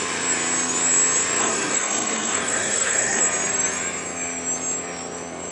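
Small foam aerobatic RC model airplane's motor and propeller whining as the plane hangs nose-up in a hover, the pitch wavering up and down.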